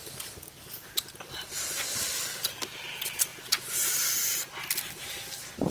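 A charred, grilled whole fish being broken apart by hand: rustling, crackling handling noise with scattered clicks from the burnt skin and flesh tearing, then a loud bite into the fish near the end.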